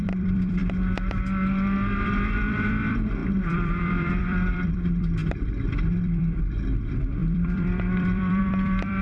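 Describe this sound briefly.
Rally car's engine heard from inside the cockpit at full stage pace, its pitch climbing and dropping again and again through gear changes and braking.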